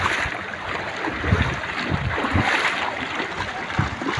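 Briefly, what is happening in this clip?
Water of a shallow stream rushing and splashing, a steady noisy wash broken by many short irregular splashes.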